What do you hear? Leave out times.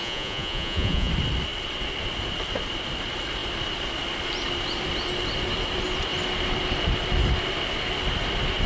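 Outdoor riding noise from a bicycle on a rural road: a steady high-pitched drone and low rumbles of wind and road.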